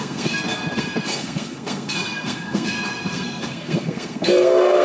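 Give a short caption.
Old 3's steam locomotive chime whistle blowing three blasts.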